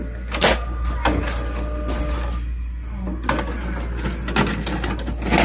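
DVD player ejecting its disc: the tray mechanism whirs faintly and clicks, with a sharp click about two-thirds of a second in and a quick run of clicks near the end.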